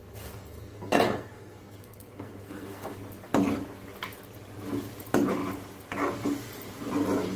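A spoon stirring thick chicken masala in a kadai, scraping through it and knocking against the pan every second or so, with the masala sizzling as it cooks.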